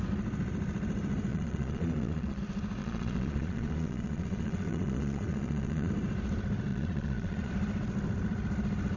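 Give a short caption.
Small outboard motor on an inflatable dinghy running steadily at low trolling speed, an even drone with a hum that does not change.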